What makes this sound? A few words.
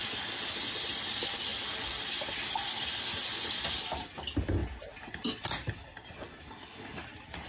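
water tap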